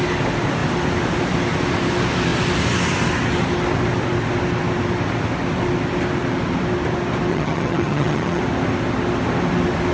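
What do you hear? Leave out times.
Budd M3A electric multiple-unit train humming steadily alongside the platform, a constant noise with two held low tones.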